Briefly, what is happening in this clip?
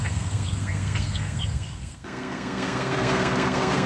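Birds chirping over a low steady rumble.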